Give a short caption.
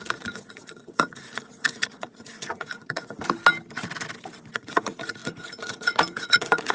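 Dough being kneaded by hand in a stainless steel mixing bowl: irregular light knocks and clinks of the hand pressing the dough against the metal bowl, over a faint steady hum.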